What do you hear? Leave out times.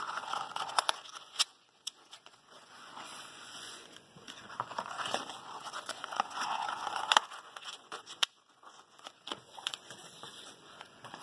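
A white paperboard packaging box being folded and assembled by hand: paperboard rustling and sliding against itself in stretches, with scattered sharp clicks and taps as the panels are creased and folded.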